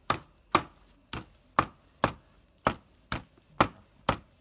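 Heavy cleaver chopping on a thick wooden chopping block, mincing grilled white log mushrooms: even, sharp strokes at about two a second. Crickets chirp steadily underneath.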